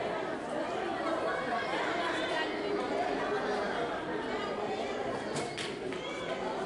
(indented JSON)
{
  "title": "Calabuso North, Tagaytay, Cavite, Filippinerna - Tagaytay People´s Park in the Sky #1",
  "date": "2016-07-17 10:31:00",
  "description": "Tourists gather on the roofed open panoramic view place at the upper platform of \"Palace in the Sky\", the unfinished mansion from the Marcos period in the eighties, now a tourist attraction with widespread views from the top of the inactive stratovulcano Mount Sungay (or Mount Gonzales). Someone from the Tagaytay Picnic Grove is showing a big white snake. WLD 2016",
  "latitude": "14.14",
  "longitude": "121.02",
  "altitude": "733",
  "timezone": "Asia/Manila"
}